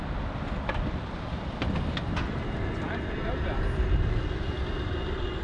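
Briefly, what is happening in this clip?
A Yutong battery-electric single-deck bus moving along the street, its electric drive giving a steady whine of several high tones over tyre and road noise.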